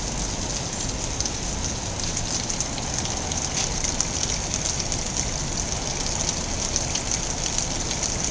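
Thin stream of water from a lion-head wall fountain spout, splashing steadily into a shallow basin.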